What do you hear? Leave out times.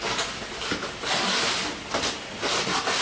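Hands handling an electric scooter's deck and its fitted white plastic side cover.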